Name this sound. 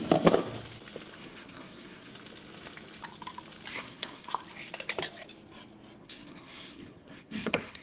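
pot of water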